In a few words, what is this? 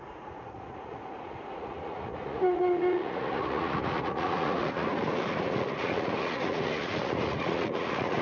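train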